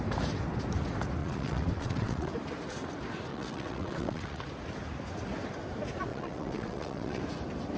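Steady wind and surf noise on an open beach, heard mostly as a low rumble on the microphone.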